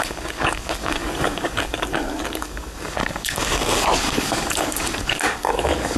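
Close-up eating sounds: chopsticks working food from a bowl into the mouth, then biting and chewing with many short, sharp mouth clicks.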